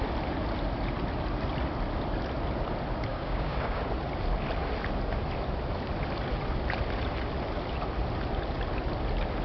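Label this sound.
freighter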